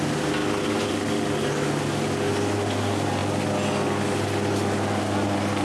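A steady, low engine drone with a constant hum, its pitch settling lower about halfway through.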